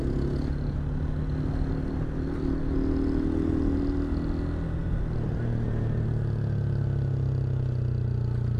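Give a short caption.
Honda 160 motorcycle's single-cylinder engine under way, its revs climbing and dropping again and again as the bike accelerates and shifts.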